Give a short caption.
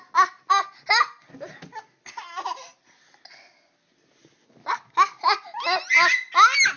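A baby and a young girl laughing in quick, high giggles.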